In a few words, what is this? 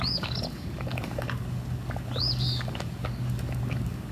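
bird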